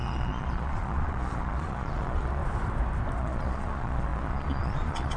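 Steady low background rumble with faint, short bird calls and a few light clicks near the end.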